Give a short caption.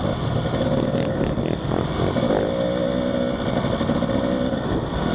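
Dirt bike engine running under way on a gravel road.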